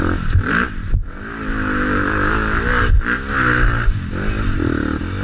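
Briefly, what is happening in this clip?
A 2014 KTM 250 EXC-F's single-cylinder four-stroke engine revving up and down as the bike is ridden hard over rough ground. Knocks and clatter come from the bike bouncing over bumps.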